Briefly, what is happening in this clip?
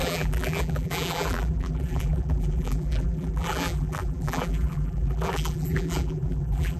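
Scissors cutting a strip off a carpet remnant: scattered cutting strokes at irregular intervals, over a steady low hum.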